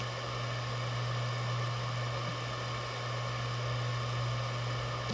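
Maxtor DiamondMax 17 7200 RPM hard drive spinning with a steady low buzz, normal for this model, not a sign of a fault. A few short ticks are heard just after the start and near the end.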